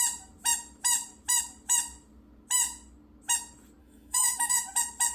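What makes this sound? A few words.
squeaky toy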